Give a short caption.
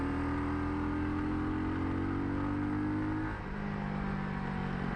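Benelli TRK 251's single-cylinder engine under way.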